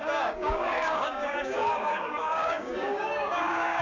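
Several men shouting and hollering together, their voices overlapping.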